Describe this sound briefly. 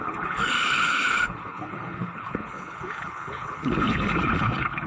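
Scuba regulator breathing heard underwater.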